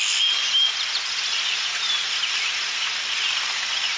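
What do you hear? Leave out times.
Birds chirping and insects trilling.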